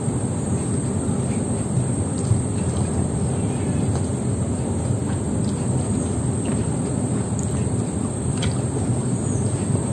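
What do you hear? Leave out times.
Crickets making a steady high-pitched drone over an even background hiss. Scattered faint clicks come from someone eating rice by hand.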